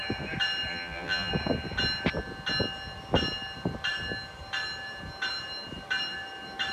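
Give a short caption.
Amtrak ACS-64 electric locomotive pulling out of a station.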